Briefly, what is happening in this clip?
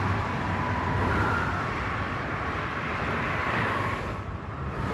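Steady motorway traffic noise: cars running past on the concrete toll road, mostly the hiss of tyres.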